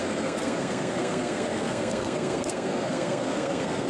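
Flowing stream water rushing steadily, an even hiss with no breaks.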